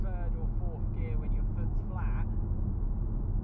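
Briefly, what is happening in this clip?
Cabin sound of a VW Golf R's turbocharged 2.0-litre four-cylinder engine and road noise while driving.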